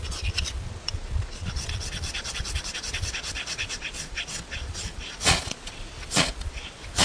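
Fire steel (ferrocerium rod) scraped to throw sparks onto tinder to light a fire: a run of quick light scrapes, then three hard strikes about a second apart near the end.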